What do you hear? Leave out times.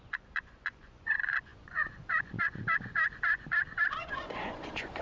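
Merriam's wild turkeys calling: a few sharp short notes, a brief burst.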